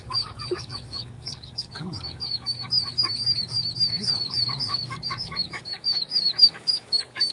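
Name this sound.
duckling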